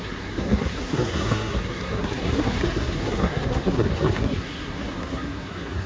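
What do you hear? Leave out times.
Motorcycle engine running at road speed in traffic, with wind noise and the sound of other vehicles.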